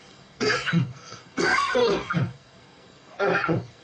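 A man coughing in three bursts spread over a few seconds, the middle one the longest: a lingering cough that has been troubling him and roughening his voice.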